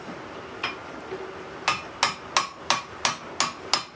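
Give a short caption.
Hand hammer driving a cold S7 steel drift through the hot punched eye of a railroad-spike tomahawk head on the anvil, spreading the eye.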